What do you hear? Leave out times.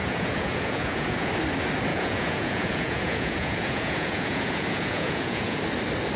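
Steady rush of ocean surf breaking on the beach, with some wind on the microphone.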